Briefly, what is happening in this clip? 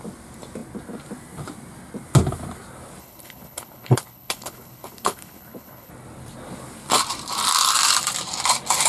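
Hands fitting a wheel hub and wheel onto a Tamiya GF-02 radio-controlled truck chassis: scattered small clicks and knocks of plastic and metal parts.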